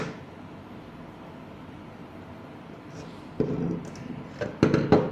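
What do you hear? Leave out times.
Knocks from an aluminium electromagnetic door lock being handled and set down on a wooden tabletop.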